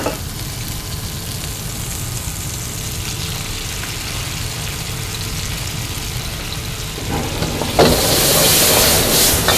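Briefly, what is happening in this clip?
Shrimp frying in a hot wok, with a metal ladle scraping and clicking against the pan as it stirs.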